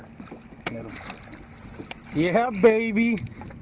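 Low, even background noise on a small boat, with one sharp knock about a second in. In the second half a man shouts excitedly in long, drawn-out calls.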